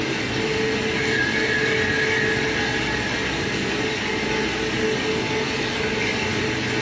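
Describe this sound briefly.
Loud, steady, dense drone like the rumble of a train or machinery.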